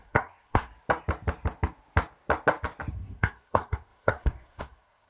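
A rapid, irregular series of short, sharp taps or clicks, roughly four a second.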